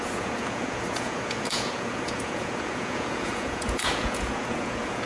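A dental pick clicking against metal as it pries a little cap out of a bolt hole on a motorcycle's crash-bar mount: three short, sharp clicks, the loudest about three and a half seconds in, over faint hiss.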